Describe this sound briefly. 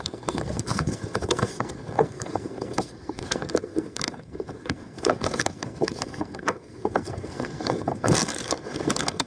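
Hands handling a small plastic-bodied LED TV and its packaging: a dense, irregular run of clicks, knocks and plastic rustling.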